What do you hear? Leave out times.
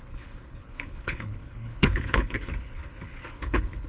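Irregular clicks and knocks of hard plastic as the lid of a wheeled trash cart is handled.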